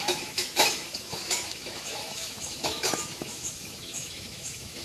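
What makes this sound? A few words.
sand scraping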